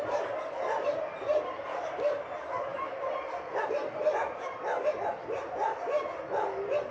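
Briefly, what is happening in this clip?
Many dogs barking and yapping at once in an unbroken overlapping din, with a small puppy's high yaps among them.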